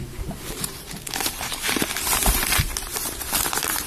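Plastic packaging of a pack of black plastic seedling grow bags crinkling as it is torn open by hand. It is quiet at first, then the crinkling starts about a second in and grows busier.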